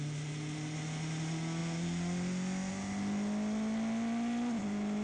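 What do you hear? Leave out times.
Formula Renault 2.0 race car's 2-litre four-cylinder engine heard from the cockpit, running hard and stepping up through sequential gear changes.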